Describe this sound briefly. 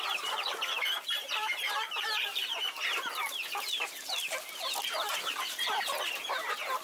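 A flock of young chicks cheeping continuously while feeding, many short high calls overlapping, with small clicks of beaks pecking at a wooden feed trough.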